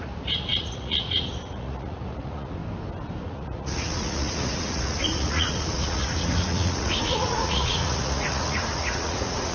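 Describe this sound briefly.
Forest birds and insects.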